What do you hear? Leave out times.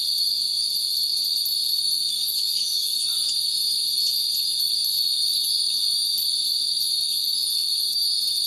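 Many Japanese furin wind chimes tinkling together without a break in the breeze, over a steady high insect drone.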